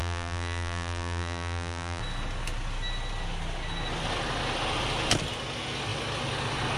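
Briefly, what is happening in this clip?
Freightliner 122SD truck's diesel engine idling steadily.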